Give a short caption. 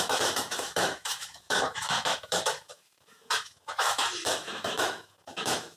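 Two small rubber play balls bounced by hand on a concrete floor, a quick uneven run of bounces from the two balls out of step with each other.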